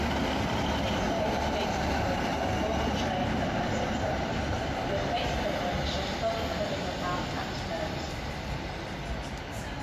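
Class 156 diesel multiple unit moving off along the platform, its underfloor diesel engines giving a steady low rumble that fades away, with a few faint clicks partway through.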